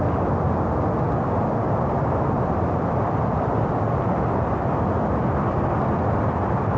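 Steady, muffled rushing noise that stays even throughout, with no distinct events.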